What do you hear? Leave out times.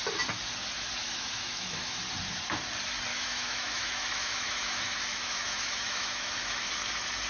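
Small pieces of chicken sizzling in a nonstick frying pan over high heat, a steady frying hiss.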